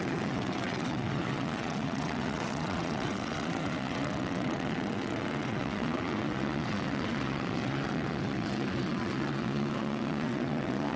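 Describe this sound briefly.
A field of V8 race cars running laps together, many engines droning at overlapping pitches that drift up and down without a break.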